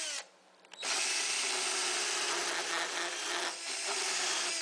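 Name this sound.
drill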